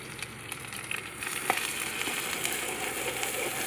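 Sliced onions frying in hot oil in a kadai over a wood fire: a steady sizzle, with a sharp click a little under two seconds in.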